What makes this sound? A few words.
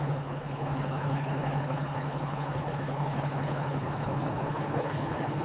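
vehicle engine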